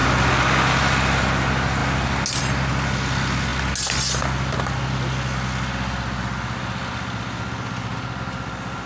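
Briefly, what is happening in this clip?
A tractor engine driving past.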